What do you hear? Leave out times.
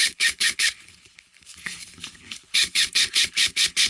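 Airsoft rifle firing two rapid runs of evenly spaced shots.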